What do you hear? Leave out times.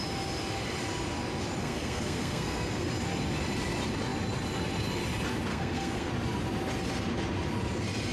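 Freight train of tank wagons rolling slowly through a rail yard, its wheels giving a continuous rumble with high-pitched squeals that come and go.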